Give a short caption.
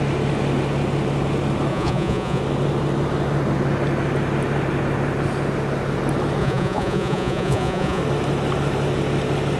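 Diesel engine of an Isuzu four-wheel-drive tour bus idling with a steady hum.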